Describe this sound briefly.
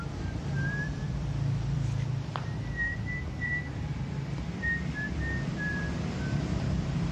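A person whistling a slow tune of short notes that wander up and down in pitch, over a steady low rumble.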